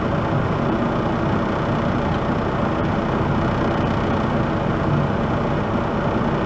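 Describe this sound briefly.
Steady hum and rumble heard inside a car's cabin as it idles along at a crawl, with no distinct knocks or changes.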